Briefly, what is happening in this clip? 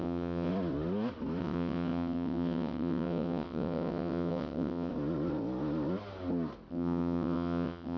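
Enduro dirt bike engine, close up, revving up and down over and over as the throttle is worked, with short drops where the throttle is shut off.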